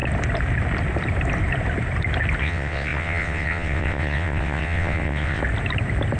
Utena, Lithuania, flooded river underwater
hydrophone in flooded river
Utenos apskritis, Lietuva, 13 March 2021